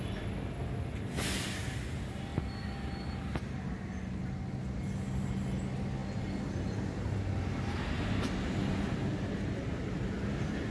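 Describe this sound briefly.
Steady rumble of road traffic going past.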